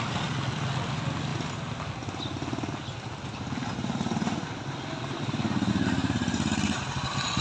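Small motorcycles riding past one after another at low speed, their engines running with an even pulsing note. One passes close at the start, and another grows louder as it approaches and passes close near the end.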